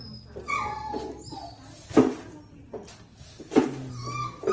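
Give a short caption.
A dog whining in short, high whimpers that bend up and down, again and again, among sharp clicks.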